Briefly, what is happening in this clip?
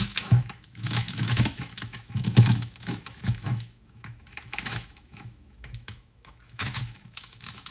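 Large kitchen knife cutting through the crispy skin of an air-fried pork leg: repeated crackling crunches and sharp knocks of the blade on a wooden chopping board, some in quick runs.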